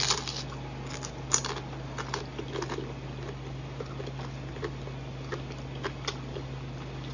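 A person biting into and chewing tortilla chips: one loud crunch at the start, a few more sharp crunches over the next two seconds, then fainter chewing.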